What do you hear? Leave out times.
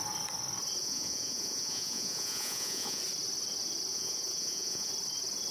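Steady high shrill of night insects such as crickets.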